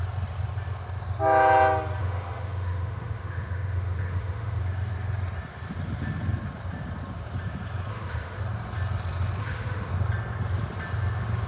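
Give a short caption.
An approaching diesel freight train, led by several locomotives: a low engine rumble that grows steadily louder as it nears. The locomotive's chime horn sounds three blasts.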